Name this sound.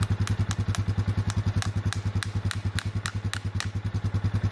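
ATV engine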